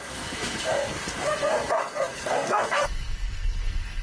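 Several dogs whining in short, repeated calls over a steady hiss. About three seconds in the dogs give way to a strong, low rumble of typhoon wind buffeting the microphone.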